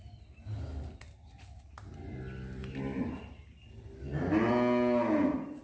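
Dairy cows mooing: a shorter, quieter moo a little past two seconds in, then a longer, louder moo about four seconds in whose pitch rises and then falls.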